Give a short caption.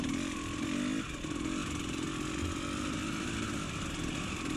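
Dirt bike engine running steadily while riding a rough singletrack, heard from the bike itself, with a few knocks along the way.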